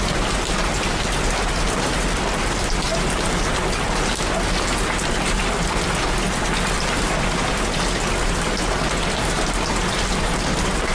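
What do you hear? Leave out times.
Steady rain: an even hiss with many small, sharp drop ticks scattered through it, unchanging throughout.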